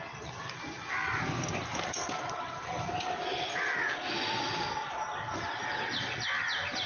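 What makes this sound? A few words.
crow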